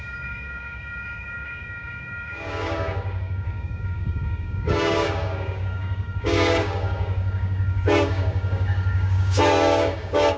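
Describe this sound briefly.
Freight train of empty intermodal flatcars rolling past, with wheel clatter and a thin steady whine. After a cut, an approaching Union Pacific diesel locomotive sounds its air horn over a low engine rumble: four short blasts.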